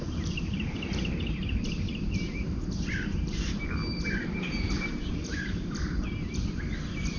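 Birds chirping and calling in short, repeated notes, with a few longer thin held notes, over a low, steady background rumble.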